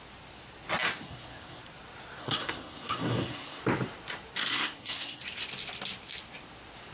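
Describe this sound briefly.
Hands handling a small 3D-printed extruder assembly and its nuts on a wooden bench: scattered clicks and knocks of small parts.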